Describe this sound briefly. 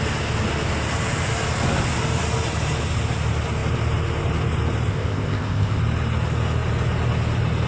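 Truck engine running steadily at road speed, with a constant low hum over tyre and road noise, heard from inside the cab.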